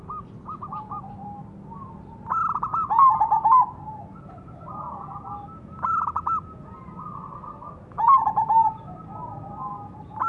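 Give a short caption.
Zebra doves (perkutut) cooing.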